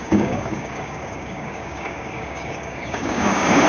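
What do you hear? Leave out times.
Wet concrete sliding off tipped wheelbarrows and down a board chute into a rebar-caged foundation pit.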